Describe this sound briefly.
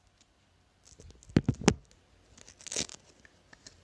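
Handling noise: a plush toy's fabric and the camera being rustled and scraped.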